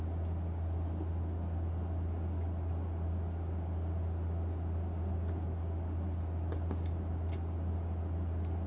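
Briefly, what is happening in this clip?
Steady low hum of a running machine in a small room, with a few faint soft clicks over it.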